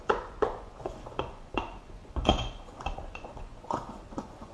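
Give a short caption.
Wilwood brake pads and their cardboard boxes being handled on a table: irregular clicks, taps and knocks as pads are set into a box and the box is closed.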